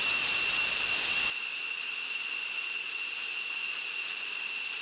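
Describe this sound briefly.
F-15 Eagle's jet engines running on the ground: a steady high-pitched whine over a loud rushing hiss.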